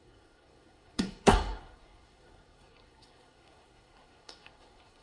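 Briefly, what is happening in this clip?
Door thuds.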